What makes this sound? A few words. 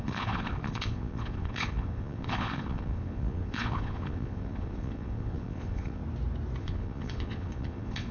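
plastic toy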